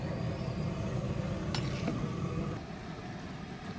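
A large metal pot of chicken curry at the boil, with a metal ladle clinking against it twice about two seconds in, over a steady low rumble that drops off a little before three seconds in.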